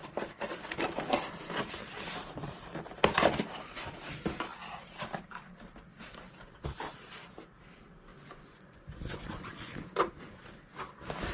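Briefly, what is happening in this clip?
Cardboard box and plastic packaging being handled.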